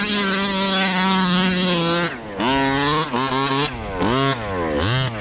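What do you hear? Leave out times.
Radio-controlled car's motor running at a high, steady pitch.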